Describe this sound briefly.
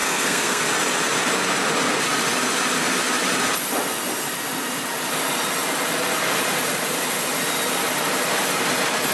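Vertical band sawmill's blade cutting lengthwise through a large rain tree log: a loud, steady, bright rushing noise of the band running through the wood, with the machine running underneath.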